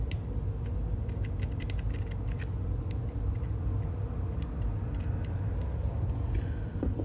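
Light scattered clicks and taps from hands working a wooden lure body, a threaded wire and a super glue bottle, mostly in the first half, over a low steady hum.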